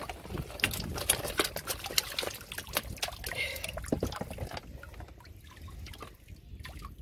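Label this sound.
dripping water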